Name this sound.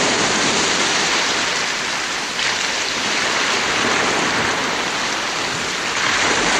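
water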